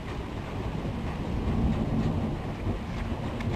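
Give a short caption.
Thunder rolling.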